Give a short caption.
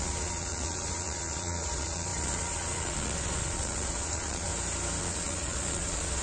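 Riding lawn mower engine running steadily.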